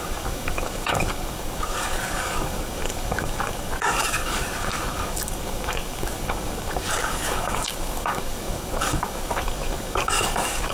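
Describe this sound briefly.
Close-miked chewing of oily spaghetti with whole peperoncino chilies, with short crunchy crackles and small clicks of wooden chopsticks and a wooden spoon against the plate.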